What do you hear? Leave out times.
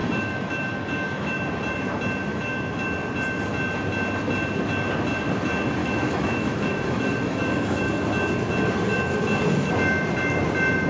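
Freight train of loaded flatcars rolling past a grade crossing: a steady rumble and clatter of steel wheels on the rails, with the crossing warning bell ringing as a steady high tone.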